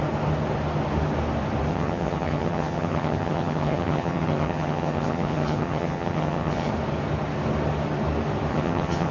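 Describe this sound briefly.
Steady running hum and rushing noise of grow-room equipment, with a few faint ticks.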